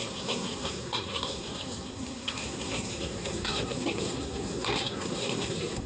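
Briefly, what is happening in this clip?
Fried rice sizzling in a hot wok while a metal ladle stirs and scrapes it, with many sharp clanks of the ladle against the wok.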